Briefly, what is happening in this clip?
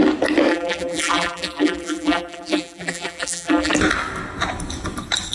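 Teeth biting and chewing a piece of soft grey stone.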